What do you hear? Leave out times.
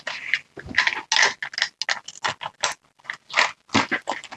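Irregular clicks, taps and rustles of stationery being handled close to the microphone: a ruler being pressed and moved on a desk among pens and pouches.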